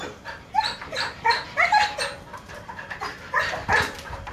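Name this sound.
dog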